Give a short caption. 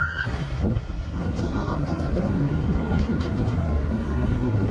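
Steady low rumble of a boat under way on the water, its engine mixed with wind and water noise.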